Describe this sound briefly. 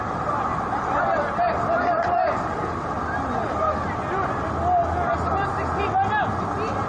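Scattered shouts from players and spectators across an outdoor soccer field.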